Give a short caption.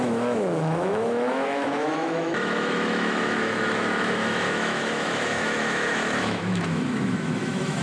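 Race-car engines in a pit lane.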